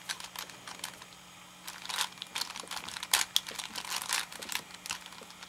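Plastic clicks and clacks of a V-Cube 5 (5x5x5 puzzle cube) as its layers are turned by hand. The turns come irregularly, sparse at first and busier from about one and a half seconds in.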